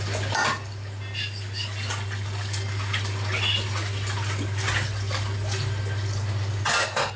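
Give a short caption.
Clinks of tableware over a steady low hum.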